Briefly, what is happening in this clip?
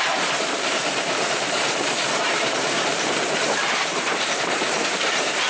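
South African Railways class 19D steam locomotive heard from the footplate while running: a loud steady hiss of steam over the clatter of the moving engine.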